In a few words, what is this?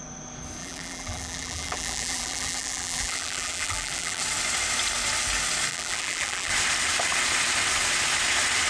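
frying food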